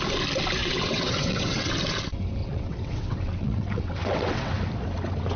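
Water pouring and splashing, cutting off suddenly about two seconds in, then a shorter splash about four seconds in, over a steady low hum.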